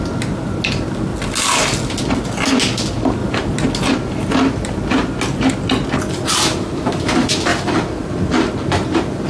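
A person chewing a crunchy fried snack close to a microphone: irregular crisp crunches and mouth clicks, with a couple of louder bites, one about one and a half seconds in and one about two-thirds of the way through.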